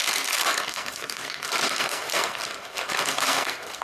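Plastic crisp packet of Tyrrells crisps crinkling and rustling as it is pulled open by hand, in irregular bursts, loudest in the first second.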